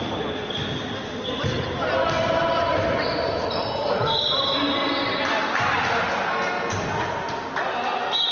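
Basketball bouncing on a wooden sports-hall floor during play, with players' voices echoing in the hall. Several shrill high tones are held for a second or so near the start, about halfway through and near the end.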